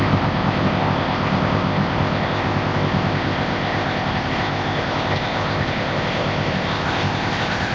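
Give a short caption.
Detroit Diesel Series 60 14.0-litre inline-six turbo diesel in a Freightliner Columbia semi truck, running at a steady speed with no revving.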